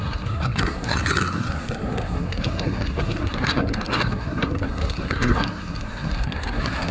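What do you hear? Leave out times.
Mountain bike rolling fast downhill on a gravel and dirt track: knobbly tyres crunching over stones and the bike rattling over bumps, with wind buffeting the handlebar-mounted microphone.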